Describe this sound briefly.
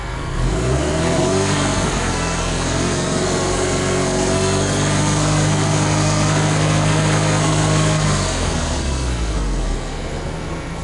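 Subaru Impreza WRX STI's turbocharged flat-four boxer engine, heard at the tailpipe, free-revved while parked.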